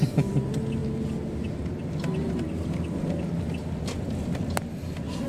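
Steady rumble of a car driving, heard from inside the cabin: engine and road noise. The sound drops out for an instant near the end.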